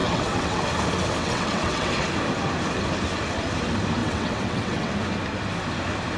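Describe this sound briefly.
Narrow-gauge steam locomotive moving slowly through a railway yard: a steady, even running noise with no distinct beats.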